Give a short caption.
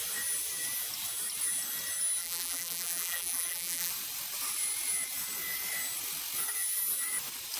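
A few light tape-measure clicks.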